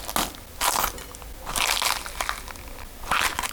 Sound effects > Objects / House appliances
Pepper crunching
The classic foley sound of a bell pepper being crunched
bite, crunch, food, pepper